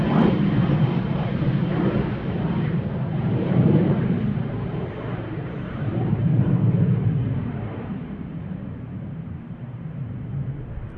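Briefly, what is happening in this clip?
Cessna Citation 560 business jet passing close by on departure.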